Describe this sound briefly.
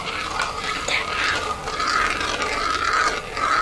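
Glass marbles rolling around the plastic funnel bowl of a marble run.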